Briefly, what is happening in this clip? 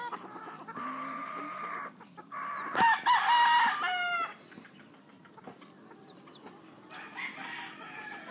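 Chickens calling at a coop.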